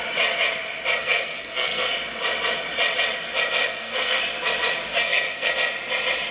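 Sound-decoder steam chuffing from an HO-scale Union Pacific Big Boy model, played through its small tender and smokebox speakers by a QSI Revolution DCC decoder. The exhaust beats come in a steady rhythm of about two a second as the locomotive runs.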